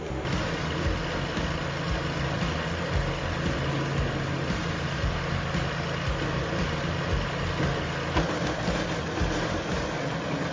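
A large engine running steadily.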